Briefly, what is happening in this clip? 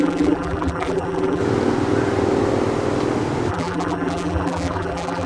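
Shallow river rushing over rocks, a steady hiss of water.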